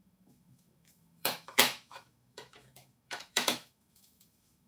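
A run of about six sharp taps and knocks within two seconds, loudest at the start: a clear rubber stamp on an acrylic block being inked and pressed to stamp a greeting onto card.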